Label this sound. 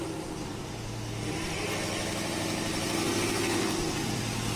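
truck exhaust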